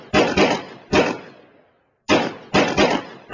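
A rapid series of gunshots: nine sharp, loud shots in two volleys, four and then five, each with a short echoing tail.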